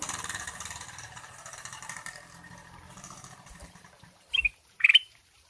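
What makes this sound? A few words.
bulbul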